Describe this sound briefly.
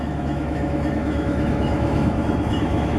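EMD SW900 switcher locomotive sounding its horn in the grade-crossing pattern, long, long, short, long, the last blast the longest, over the steady rumble of its diesel engine as it rolls past with tank cars.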